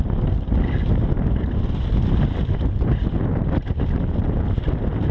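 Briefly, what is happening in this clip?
Wind buffeting the camera microphone of a mountain bike descending fast, under the rolling noise of knobby tyres on dry leaves and dirt. Short knocks and rattles come from the bike over bumps.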